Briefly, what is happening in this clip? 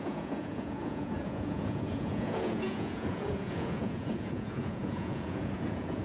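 Freight locomotive's multi-chime air horn.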